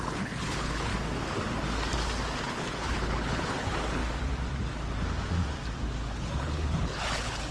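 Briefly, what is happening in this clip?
Bow wave rushing and splashing along a sailboat's bow under way, with wind buffeting the microphone in a low, uneven rumble.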